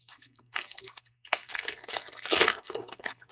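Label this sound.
card pack wrapper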